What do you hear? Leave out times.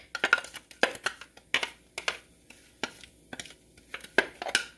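Irregular clusters of sharp taps and knocks as a food processor bowl is tapped and scraped out over a glass baking dish, shaking buttered graham cracker crumbs loose into it.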